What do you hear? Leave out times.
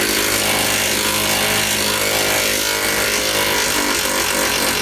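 Cordless power driver running steadily as it drives a 15 mm self-tapping bolt into the van's lower stud, cutting threads in the steel.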